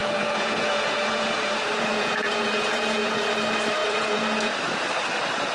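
Steady background hiss with a faint hum, broken once by a brief sharp sound about two seconds in.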